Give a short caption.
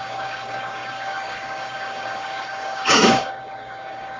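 A faint steady hiss with a thin, steady whine under it.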